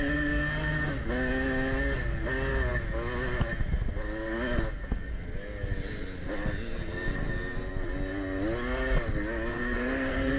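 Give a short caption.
1984 Yamaha IT200's single-cylinder two-stroke engine being ridden hard, its pitch rising and falling over and over as the rider opens and closes the throttle through the gears.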